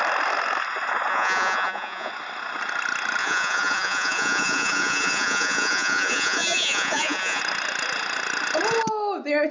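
Motorcycle engine running as the bike rides along, under steady rushing wind noise on the microphone. A woman starts speaking near the end.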